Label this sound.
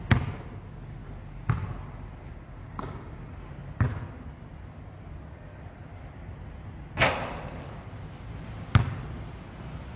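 basketball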